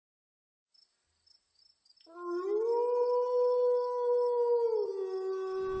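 A wolf howling: one long howl that starts about two seconds in, rises in pitch, holds, then drops to a lower steady note and carries on.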